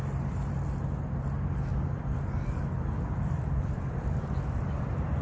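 Steady low rumble of road traffic with a constant low hum.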